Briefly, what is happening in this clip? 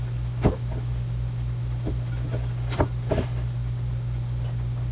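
Steady low electrical hum of a portable induction cooktop heating a frying pan, with a few light clicks and knocks of kitchen utensils.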